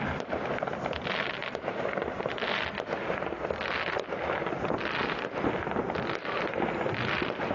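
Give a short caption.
Many fireworks going off at once: a continuous bed of distant crackling and popping.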